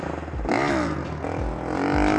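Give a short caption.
Ice-racing motorcycle engine running and revving, its pitch rising and falling as the rider works the throttle.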